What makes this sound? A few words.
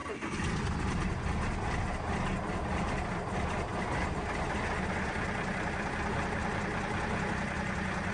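truck engine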